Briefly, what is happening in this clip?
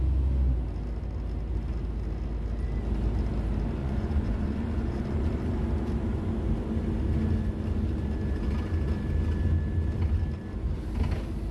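Scania N230UD double-decker bus heard from on board while it drives: a deep, steady drone from its five-cylinder diesel and ZF automatic gearbox.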